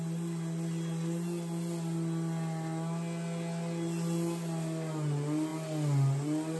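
Electric finishing sander with a dust-extraction hose running steadily against a stained maple cabinet door, sanding the old finish down to bare wood before painting. Its hum sags in pitch and gets louder for a moment about five and a half seconds in, then picks back up.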